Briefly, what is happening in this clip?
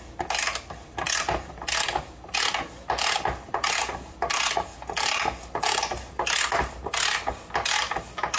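Socket ratchet wrench clicking as the motorcycle's rear axle nut is tightened.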